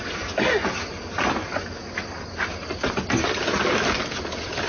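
A cardboard box being unpacked by hand: packing paper and molded pulp egg-flat packing rustling and knocking in several short bursts. Behind it, a steady high chirring of insects.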